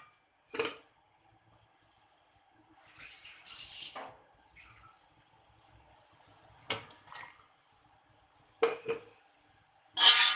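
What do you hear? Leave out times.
Blended chilli, ginger, turmeric and garlic paste frying in hot oil in a metal wok.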